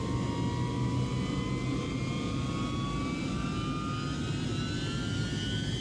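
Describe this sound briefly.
Tupolev Tu-154M's Soloviev D-30KU-154 turbofan engines heard from inside the cabin beside the rear engine nacelle.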